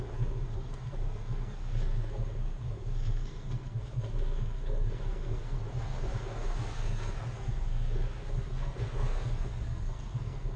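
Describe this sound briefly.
Off-road vehicle driving slowly on a dirt trail: a steady low engine and drivetrain drone with the rumble and crackle of big knobby tyres rolling over dirt and stones, picked up by a camera mounted right beside the front tyre.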